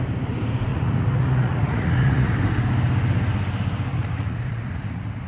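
Low, steady hum of a vehicle engine, growing louder to a peak about halfway through and then fading again.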